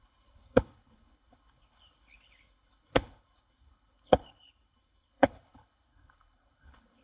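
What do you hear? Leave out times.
Heavy log pounding a wooden fence post into the ground, a dull wood-on-wood knock with each blow.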